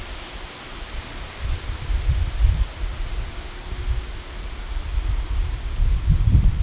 Boone, NC, USA - Rainy Day Living
Rainy day, wind, dogs, water, footsteps. Zoom Recorder